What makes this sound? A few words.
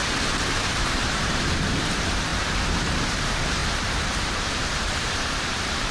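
thunderstorm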